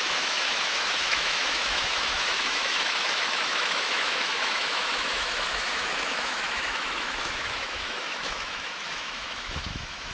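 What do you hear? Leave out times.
Mountain stream rushing steadily.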